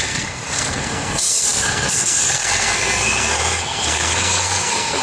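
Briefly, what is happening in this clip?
Heavy multi-axle off-road trial truck's diesel engine running under load as the truck crawls over rough ground.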